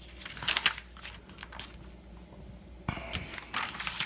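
Glossy magazine pages turned by hand, the paper rustling and crinkling in two spells: briefly near the start, and again from about three seconds in as the next page is flipped over.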